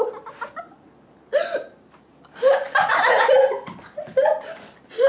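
Two boys laughing in short, separate bursts with hiccup-like catches of breath.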